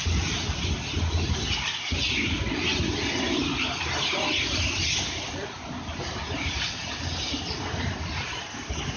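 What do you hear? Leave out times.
Voices talking in the background over a steady low rumbling noise.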